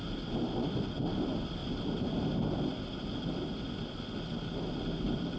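Rolling thunder: a deep rumble that builds about half a second in, peaks with a couple of louder cracks and rolls on.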